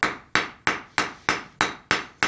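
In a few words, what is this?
hammer on anvil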